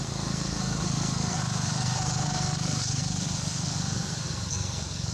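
Outdoor ambience: a steady high insect drone and a low hum, with a few short rising bird chirps, about two and a half seconds in and near the end.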